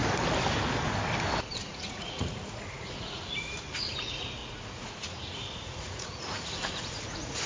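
A small hooked bluegill splashing at the surface of the creek, the splashing fading and stopping about a second in. After that it is quiet, with a few faint high chirps.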